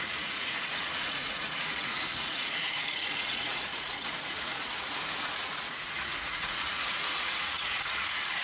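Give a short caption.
Prewar Lionel O gauge toy train running on tinplate three-rail track: a steady rumble and clatter of wheels and electric motor.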